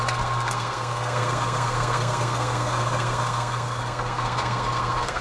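Metal lathe running, its cutter taking a light finishing pass on a heat-treated 4140 steel part: a steady low hum with a thin high whine. Near the end the whine stops and the sound dies down as the machine winds down.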